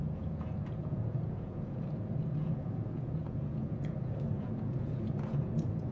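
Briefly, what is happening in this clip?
Airplane passing overhead, heard as a steady low drone that grows slightly louder, with faint chewing clicks from someone eating.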